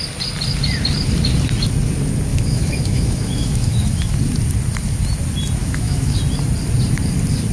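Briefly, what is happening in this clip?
Outdoor ambience after rain.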